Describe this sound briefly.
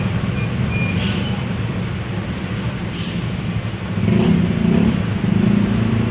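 Steady low background rumble.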